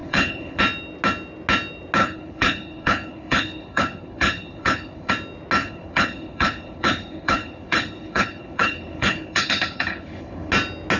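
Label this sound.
hammer on anvil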